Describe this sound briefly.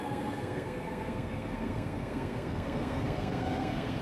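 NS double-deck electric multiple unit running through the station and gathering speed. Its traction motors whine, with several tones rising slowly in pitch, dropping back and rising again, over the steady rumble of wheels on rail.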